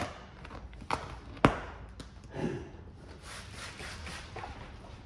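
Clear polyurethane protective film crackling as it is stretched and worked around the edges of a plastic part: sharp clicks about a quarter second, one second and just under one and a half seconds in, then a soft rustle.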